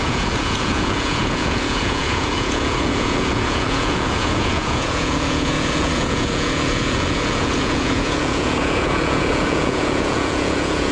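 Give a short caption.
Motor vehicle engine running steadily under loud road and wind noise.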